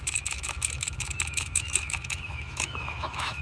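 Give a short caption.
Hand-turned carbide cutter of a Timberline-style chainsaw sharpener rasping against a chain tooth.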